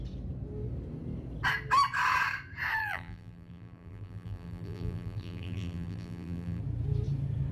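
A junglefowl-cross rooster crows once, a short crow lasting under two seconds, about one and a half seconds in.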